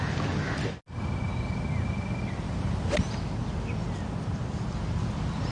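A golf club striking the ball on a fairway approach shot: a single sharp crack about three seconds in, over a quiet outdoor background.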